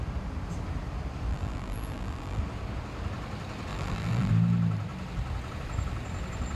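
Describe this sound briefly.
Road traffic noise from a slow queue of cars and trucks, engines running with a steady low drone.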